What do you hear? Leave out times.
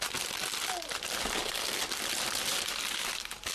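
Crinkling and crackling of clear plastic bags full of diamond painting drills being handled and unfolded, in irregular bursts.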